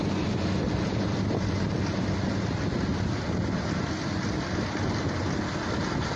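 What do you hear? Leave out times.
Engines of heavy harvesting machinery (tractor, mower and forage harvester) running steadily.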